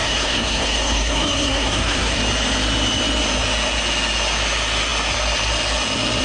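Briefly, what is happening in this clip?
Rotary car polisher with a foam refining pad running steadily against car paint, a constant motor whine with a steady high tone.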